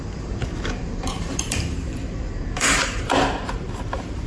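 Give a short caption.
Small screws being driven with a hand screwdriver into the metal heat-sink cover of a drone's ESC: scattered light clicks and taps from the driver tip and parts.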